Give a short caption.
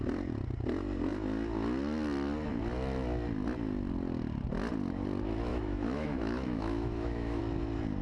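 Honda CRF450 dirt bike's single-cylinder four-stroke engine heard from on board while being ridden, its pitch rising and falling over and over as the throttle is opened and closed through the gears.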